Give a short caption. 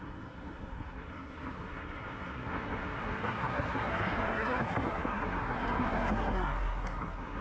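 Road traffic on a street.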